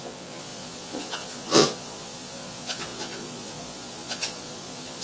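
Light clicks of calculator buttons being pressed, scattered and irregular with pauses between them, and one louder short noise about one and a half seconds in.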